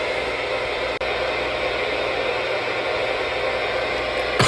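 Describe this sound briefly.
A man coughing in repeated fits: clusters of two to four coughs separated by single coughs and short pauses.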